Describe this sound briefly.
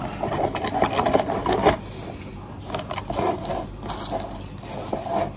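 A person eating noodles close to the microphone: irregular chewing and slurping with scraping sounds and a few sharp clicks.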